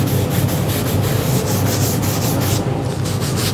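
A bristle brush scrubbing finish onto a carved wooden mushroom cap in quick back-and-forth strokes, several a second, with a short break about two and a half seconds in. A steady low hum runs underneath.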